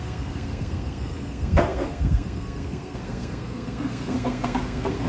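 Eatery room noise: a steady low rumble, with two sharp clunks about one and a half seconds in and a few faint clicks later.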